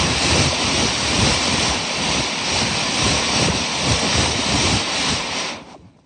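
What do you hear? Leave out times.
Handling noise on a covered-over microphone: scattered knocks and rubs.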